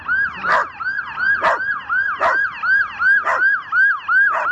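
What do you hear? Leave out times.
Fire engine siren on a fast yelp.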